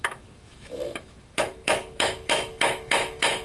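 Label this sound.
hammer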